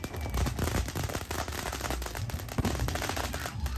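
A ground fountain firework spraying sparks: a steady hissing rush packed with rapid sharp crackles.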